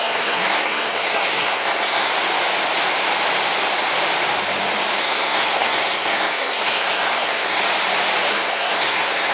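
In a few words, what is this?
waterfall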